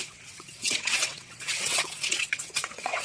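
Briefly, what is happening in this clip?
Rustling and crackling of a plastic sack and cut asam paya palm stalks and fronds being handled and stepped on, with scattered sharp clicks and snaps.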